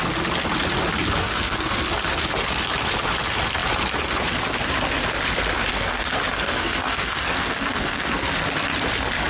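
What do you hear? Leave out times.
Garden pond fountain splashing steadily: a constant, rain-like patter of falling water.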